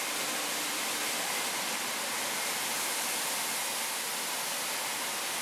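Stainless-steel fruit and vegetable air-drying line running, its blowers making a steady, loud rush of air.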